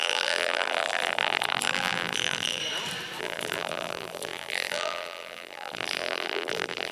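Many young people's voices calling and chattering at once in a large, echoing sports hall, mixed with the thuds of a ball bouncing and running feet on the court floor.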